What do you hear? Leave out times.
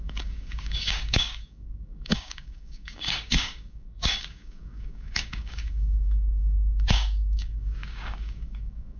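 Blow Mini 2003 8mm pistol being handled: about a dozen sharp metallic clicks and clacks from its slide and action, some in quick pairs, with no shots fired.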